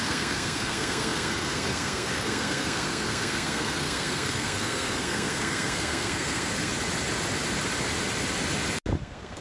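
Mountain river rushing over boulders in small waterfalls: a loud, steady rush of water that cuts off abruptly about eight and a half seconds in, leaving a much quieter background.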